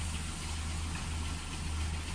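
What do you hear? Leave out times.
Diesel engine of a working tracked excavator running steadily.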